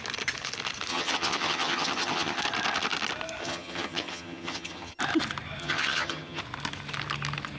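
Plastic flour packet crinkling and rustling as flour is shaken out of it into a stainless steel bowl, lasting about three and a half seconds. After a cut, a brief sharp sound, a few clicks and a low steady hum.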